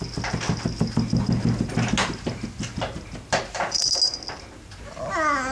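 Oriental-Siamese cross cat purring with a fast low pulse while licking its fur, a small collar bell jingling about four seconds in, then a short wavering meow near the end.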